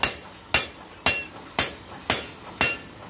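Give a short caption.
Blacksmith's hand hammer striking an iron farm-tool blade held on a small anvil.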